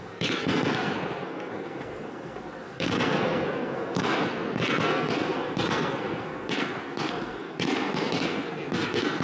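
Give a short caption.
Fireworks cakes (multi-shot batteries) firing.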